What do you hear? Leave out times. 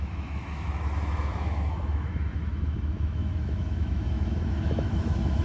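BNSF diesel freight locomotives approaching at the head of an intermodal train: a low engine rumble that grows steadily louder as the lead units come up and pass.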